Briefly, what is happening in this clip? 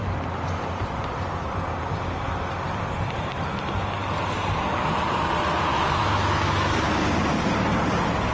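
Steady road and engine noise of a car being driven.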